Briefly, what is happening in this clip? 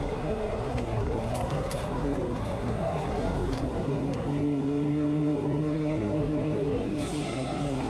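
Can-Am Maverick X3 Turbo RR's turbocharged three-cylinder engine running at high revs under throttle while the side-by-side is driven hard on a dirt track.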